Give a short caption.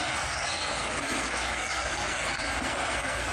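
Shallow creek running over a stony riffle: a steady rush of water.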